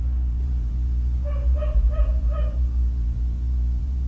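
A steady low electrical hum, with four short, high-pitched whimpering animal calls about halfway through.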